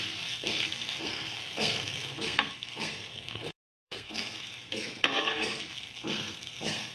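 Okra and potato stir-fry sizzling in a pan while a metal spoon stirs and scrapes through it, with a few sharper clinks of spoon on pan. The sound cuts out for a moment about three and a half seconds in.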